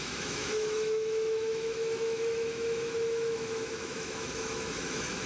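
Airbus A330 taxiing past with its jet engines at low taxi thrust: a loud, steady rush with a single whine that comes in about half a second in, rises a little in pitch and fades out near the end.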